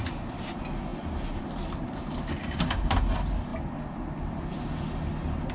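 Steady low rumble with a few sharp metallic clicks and clinks, at the start and again about a half, two and a half and three seconds in, as the Mercruiser 350 MPI's recirculation pump and its pulley are handled and worked loose in the engine bay.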